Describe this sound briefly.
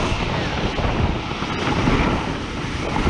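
Wind buffeting the microphone while riding a snowboard downhill, mixed with the board scraping and hissing over packed snow.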